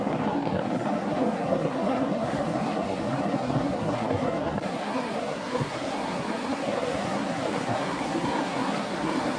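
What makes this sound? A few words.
ocean surf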